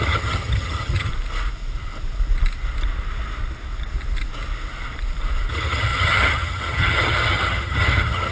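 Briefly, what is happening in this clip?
Wind rumbling over an action camera's microphone during a snowboard run, with the board's edge scraping and hissing over packed snow as it carves.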